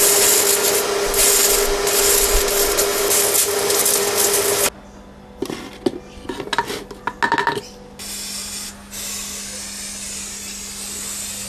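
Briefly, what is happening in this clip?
Workshop restoration sounds in sequence: two runs of sharp metallic clicks.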